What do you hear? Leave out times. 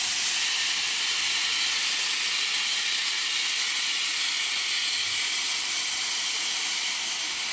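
Steam hissing steadily and loudly from a standing LNER A4 Pacific steam locomotive.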